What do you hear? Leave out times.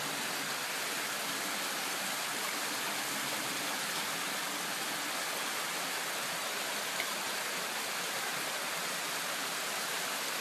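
Shallow forest stream running steadily over rocks.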